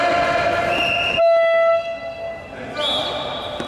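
A horn blasts once, suddenly, for about half a second: a steady, buzzer-like tone that then fades away, after some voices.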